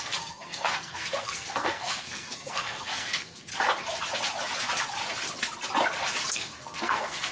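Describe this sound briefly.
Water splashing and sloshing in a plastic bucket as a small monkey is washed by hand: handfuls of water scooped up and splashed over it, running and dripping back into the bucket, in irregular bursts throughout.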